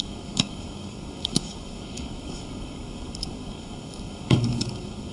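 Scattered small clicks and taps of a precision Phillips screwdriver and tiny screws against a phone's plastic rear housing as the screws are driven in, with the loudest click about four seconds in.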